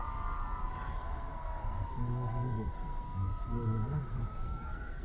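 A siren wailing, its pitch held and then slowly rising and falling over several seconds.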